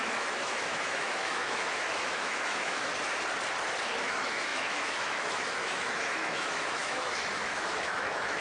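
A large audience of students clapping, a steady, dense round of applause that eases off near the end.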